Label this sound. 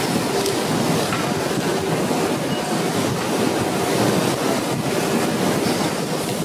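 factory machinery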